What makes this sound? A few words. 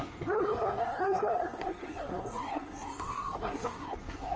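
puppy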